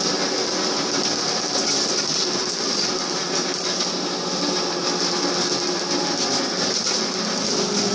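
Interior running noise of a Škoda 15TR articulated trolleybus under way: a steady rush of road and running noise with small irregular rattles.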